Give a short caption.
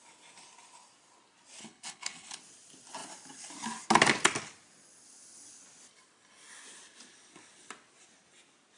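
Irregular scratching, rubbing and light knocks against a hard surface, as a cat moves about and claws at a homemade cat shrine.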